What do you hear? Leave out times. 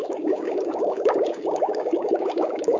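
Aquarium air bubbles streaming up through water: a steady, dense bubbling made of many quick blips, each rising slightly in pitch.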